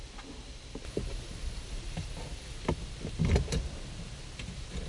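Plastic dashboard trim being handled and pressed into place: scattered light clicks and a duller knock about three and a half seconds in, over a low steady rumble.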